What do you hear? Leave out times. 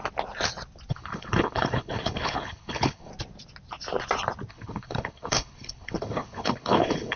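Rubber gloves being pulled on and worked over the hands close to the microphone: irregular stretching, rubbing and crinkling.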